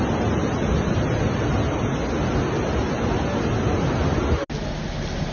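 Heavy rain and wind, a dense steady rush. About four and a half seconds in, it cuts off for an instant and a quieter, hissier rain sound follows.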